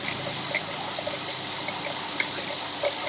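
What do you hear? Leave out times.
Water trickling and bubbling in a large aquarium's water circulation, with small irregular plinks and drips over a steady low hum.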